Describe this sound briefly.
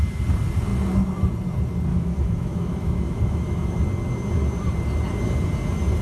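DHC-3 Turbine Otter floatplane's turboprop engine and propeller running as it taxis on the water: a steady high whine over a heavy, uneven low rumble.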